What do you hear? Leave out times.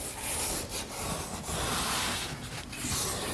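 A hand rubbing and pressing a self-adhered Blueskin VP100 membrane strip down onto a window's nail fin, heard as a series of faint, irregular brushing strokes.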